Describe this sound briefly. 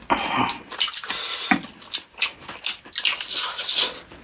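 Mouth sounds of two people eating chicken and rice with their hands.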